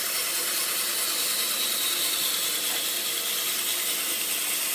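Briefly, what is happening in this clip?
Bandsaw cutting a curve through a thick wooden block: a steady hiss of the blade in the wood.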